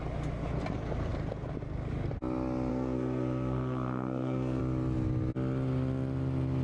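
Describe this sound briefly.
Small motorcycle engine running under way.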